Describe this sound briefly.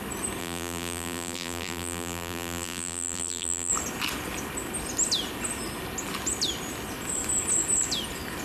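Small birds giving high, thin calls: short high trills and quick down-slurred notes scattered throughout.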